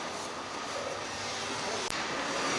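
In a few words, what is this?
ambient noise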